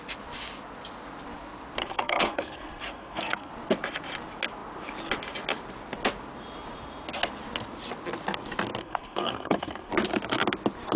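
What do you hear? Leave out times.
Packing and handling noises: bubble wrap crinkling in a few longer stretches.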